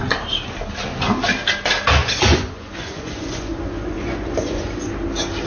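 Hands handling bread dough in a stainless steel mixing bowl: scattered light knocks and rubbing, with two sharper knocks a little after two seconds in. A faint steady hum sets in at about three and a half seconds.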